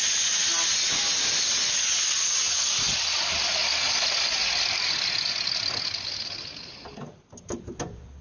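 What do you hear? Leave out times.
Angle grinder with a thin cutting disc cutting through rusted sheet steel with an even high hiss.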